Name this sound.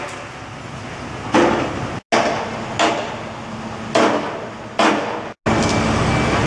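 hammer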